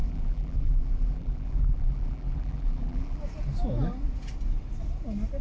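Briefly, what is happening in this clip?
Slow-moving car heard from inside the cabin: a steady low engine and tyre rumble.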